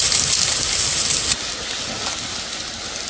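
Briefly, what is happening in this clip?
Broth at a hard boil in a large aluminium wok over a wood fire, bubbling, with the burning wood crackling.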